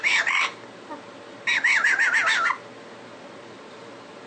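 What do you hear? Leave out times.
Yellow-headed amazon parrot sleep-talking: about nine short bouts of mumbled, speech-like chatter with sliding pitch, separated by brief pauses.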